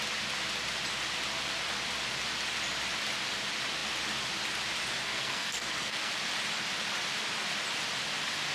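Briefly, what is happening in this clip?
Heavy rain pouring steadily, a dense even hiss, with a few sharp ticks of drops striking something close by.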